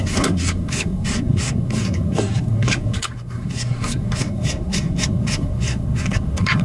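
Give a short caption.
Front strut of a 2008 Hyundai Sonata being worked loose by hand in the wheel well, with its three upper mount nuts off. Rubbing and scraping with many small clicks, and a few louder knocks.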